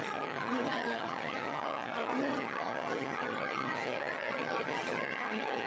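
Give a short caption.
Background chatter of many diners' voices in a restaurant dining room, over a low steady hum.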